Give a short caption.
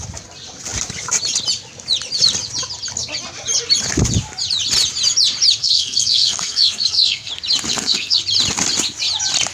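Two hens fighting: wings flapping and feet scuffling in bouts.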